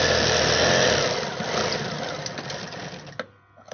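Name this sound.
sewing machine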